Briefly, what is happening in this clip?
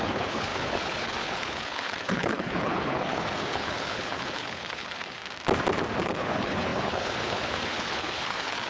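Daytime fireworks barrage: a continuous dense crackling packed with sharp bangs.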